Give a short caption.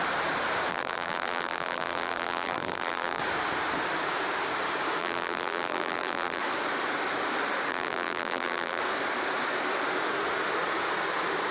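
Rain falling steadily over rooftops and trees: a constant, even hiss.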